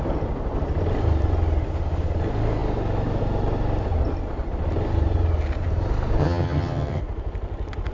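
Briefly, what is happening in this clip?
Motorcycle engine running steadily on the move, with wind and road noise over the on-board microphone.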